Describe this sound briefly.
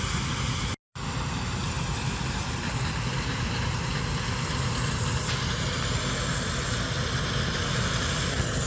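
Bizon Rekord combine harvester running in the field, a steady, dense drone of diesel engine and threshing gear.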